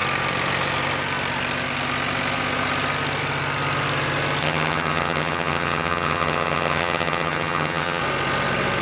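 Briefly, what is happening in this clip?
Fiat 480 tractor's three-cylinder diesel engine running steadily, driving a wheat thresher through its PTO, with a steady high whine that wavers slightly in pitch.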